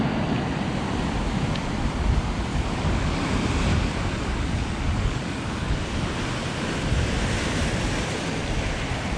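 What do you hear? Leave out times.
Ocean surf washing in steadily, with wind rumbling on the microphone.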